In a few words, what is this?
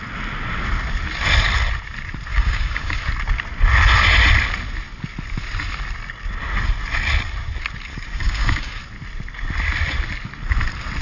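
skis on snow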